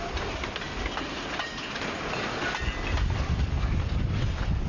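Freight train boxcars rolling past: a steady rumble of steel wheels on rail with scattered clicks and clanks, the low rumble growing louder about three seconds in.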